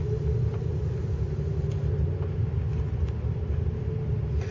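Car driving along a street, heard from inside the cabin: a steady low rumble of road and engine noise with a steady hum running through it.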